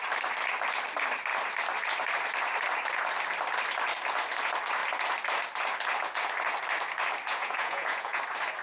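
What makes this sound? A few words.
applause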